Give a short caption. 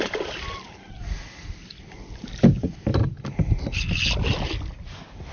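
Knocks and rattles of a landing net and its handle against a plastic kayak hull.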